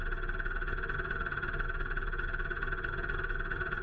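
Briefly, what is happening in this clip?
Cagiva Mito 125's two-stroke single-cylinder engine.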